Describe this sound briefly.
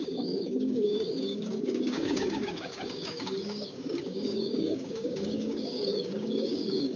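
A flock of domestic pigeons cooing together, a dense overlapping murmur of coos throughout.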